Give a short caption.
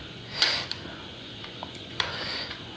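A man breathing sharply through mouth and nose, with sniffs and hissing breaths, after a mouthful of very spicy instant noodles.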